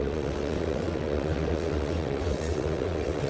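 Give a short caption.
Freight train tank cars rolling across a steel trestle.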